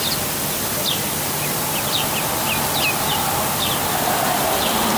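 Black Swedish ducklings peeping: short, high, falling peeps, two or three a second, scattered.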